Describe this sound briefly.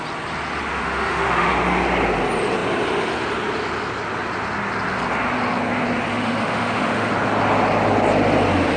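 Motor vehicles passing.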